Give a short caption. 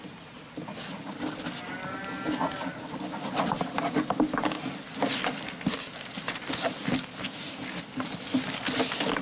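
Soundtrack of a TV war drama.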